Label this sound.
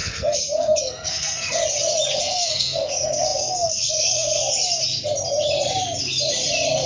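lovebird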